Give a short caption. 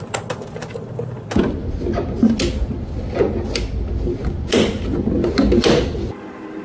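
Irregular sharp clicks and taps of small metal and plastic parts being handled and fitted by hand, over a faint low hum.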